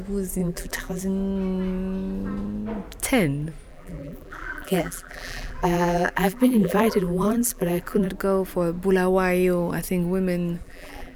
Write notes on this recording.
Carole talks about her encounter with African women artists in South Africa, Kenya, Zambia, Zimbabwe… learning from each other and from history. She adds the story, of how they got to be at the Children’s Theatre Festival in Hamm now and her fist encounters with young audiences here… Carole’s entire footage interview is archived here: